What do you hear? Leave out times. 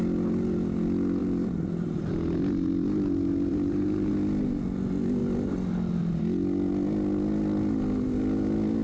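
Kawasaki KLX trail bike's single-cylinder four-stroke engine under way, the throttle opening and closing so the engine note rises and falls over and over.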